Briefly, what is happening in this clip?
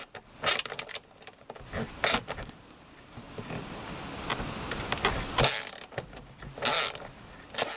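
Socket ratchet clicking in short bursts as it is swung back and forth, tightening the mounting nut of a car's door mirror.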